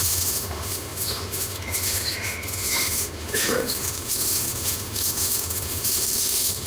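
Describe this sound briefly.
Plastic sheeting and banana leaves crinkling and rustling as sticky rice and dried shrimp are scooped by gloved hands and wrapped in the leaf.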